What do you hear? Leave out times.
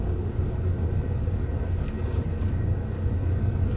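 Seibu 2000 series electric train running, heard from inside the passenger car: a steady low rumble from the wheels and track.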